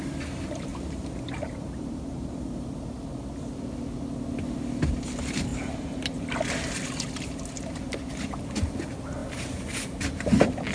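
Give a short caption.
A boat motor hums steadily and low, with a few short knocks and scuffs from the boat around it.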